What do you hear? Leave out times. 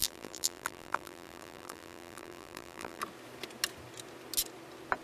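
Scattered light clicks and taps at an irregular pace over a steady hum.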